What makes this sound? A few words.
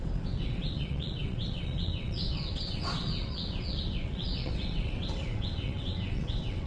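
bird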